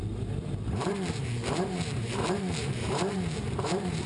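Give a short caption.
F1 racing sidecar's 1000 cc four-stroke motorcycle engine heard onboard: it idles briefly.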